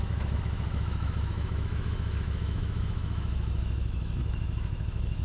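Motorcycle engine idling steadily, a low, rapid, even firing pulse.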